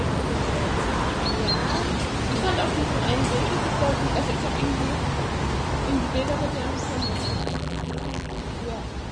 Stockholmer/Gotenburger Straße, Berlin - people, bikes, and a car passing by, birds.
[I used the Hi-MD-recorder Sony MZ-NH900 with external microphone Beyerdynamic MCE 82]
13 October 2012, ~14:00